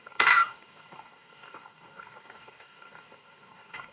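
Tofu and gendot-chilli stew in coconut milk simmering in a pan: a steady soft bubbling with many small pops. About half a second in there is one short, loud clatter.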